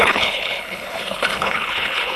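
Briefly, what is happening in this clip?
A dry twig scraped and dragged across wooden floorboards, heard through the boards by a piezo contact microphone: continuous scraping dotted with small clicks and snaps.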